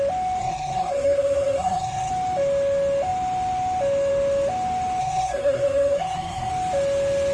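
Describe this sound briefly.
Railway level-crossing warning alarm sounding its two-tone signal.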